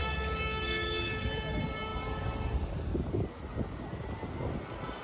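A vehicle horn held in one long, steady blast that stops about two seconds in. Then road noise and wind rushing on the microphone of a moving scooter, with a few thumps.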